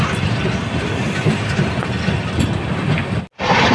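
Superfast express passenger train running at speed, heard from an open coach door: a steady rumble of wheels on track with occasional faint clicks. The sound cuts out briefly about three and a half seconds in, then comes back louder.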